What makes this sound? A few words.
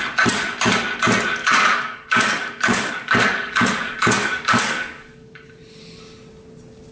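kickstarter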